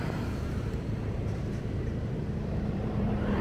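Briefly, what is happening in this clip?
City road traffic heard from a moving vehicle: a steady low rumble of engines and tyres, with vehicles passing and changing pitch.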